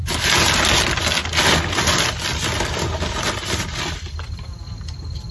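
Plastic soil bag rustling and crinkling as a hand reaches in and handles it, busiest for the first few seconds, quieter, then picking up again near the end.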